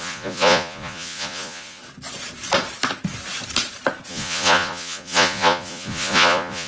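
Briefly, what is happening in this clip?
Wooden sling-puck board game in rapid play: discs snapped off the elastic bands clack against the wooden board walls.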